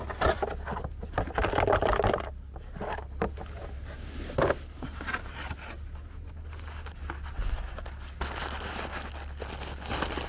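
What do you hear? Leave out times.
A cardboard product box being handled and opened by hand: scattered scrapes and taps, with a few bursts of louder rubbing.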